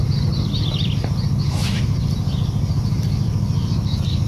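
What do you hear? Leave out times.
Rural field ambience.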